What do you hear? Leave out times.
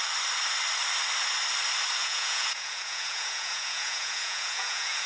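Fast-flowing floodwater rushing over pavement and through an overflowing creek, a steady noise of moving water.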